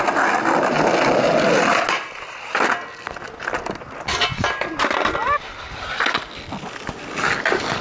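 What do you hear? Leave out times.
Skateboard wheels rolling over rough asphalt, broken by a series of sharp clacks as the board's deck and tail strike the ground during trick attempts.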